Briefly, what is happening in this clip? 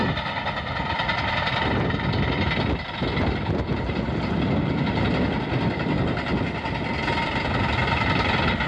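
Caterpillar tracked bulldozer running.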